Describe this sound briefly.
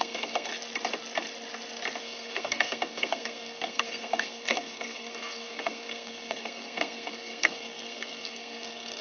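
Sliced pork deep-frying in a pot of vegetable oil: a faint steady sizzle with many small crackles and pops, while metal tongs stir and turn the meat.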